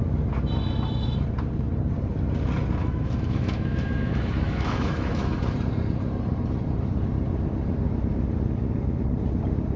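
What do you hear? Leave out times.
A boat's engine running steadily with a low rumble.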